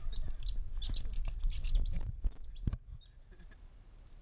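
Loud low rumble on the microphone, with a quick run of short, high chirps and squeaks from about half a second in. Both fade to a quieter background near the end.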